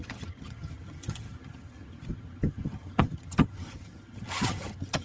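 A run of dull knocks and thumps on a wooden bunk-top hatch lid as it is handled and opened, the three loudest close together about halfway through, followed by a short scraping rustle.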